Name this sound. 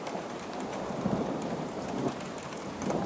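thunderstorm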